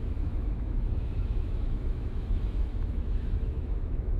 新生公園, Taipei EXPO Park - Walking through the park
Walking through the park, Traffic Sound, Aircraft flying through, Jogging game, Binaural recordings, ( Keep the volume slightly larger opening )Zoom H4n+ Soundman OKM II
Zhongshan District, Taipei City, Taiwan, 15 February 2014, 14:44